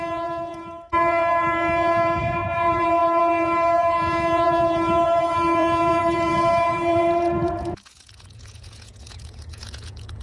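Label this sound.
train horn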